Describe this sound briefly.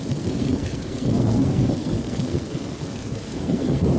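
Steady rain with a long roll of thunder.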